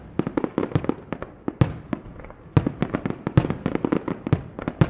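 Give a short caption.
Fireworks finale.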